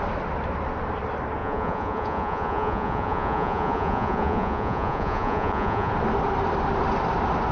Pulaski Bridge, Long Island City, NY, Verenigde Staten - Bridge traffic
Zoom H4n Pro placed on ground level of bridge